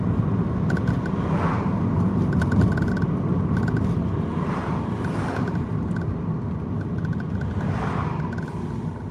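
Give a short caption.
Steady engine and tyre rumble heard inside a moving car, with oncoming vehicles swishing past several times.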